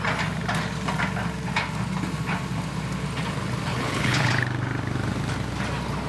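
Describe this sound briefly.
Diesel engines of two working hydraulic excavators, a Hitachi EX200-5 and a long-reach Sumitomo SH120-3, running steadily.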